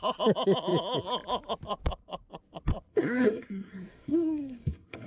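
A man's excited laughter, a quick run of short laughs, followed by a few sharp clicks and brief excited exclamations, one a falling hoot-like call about four and a half seconds in.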